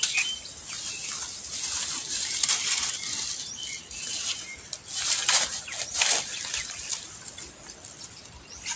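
Dry grass and fallen bamboo leaves rustling and crackling in irregular swishes as a long knife is pushed and swept through the undergrowth, loudest a little past the middle.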